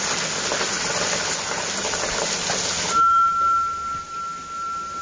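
A thin stream of water falling from a rock face and splashing onto stones, giving a steady hiss. It cuts off about three seconds in, leaving a quieter scene with a single steady high tone.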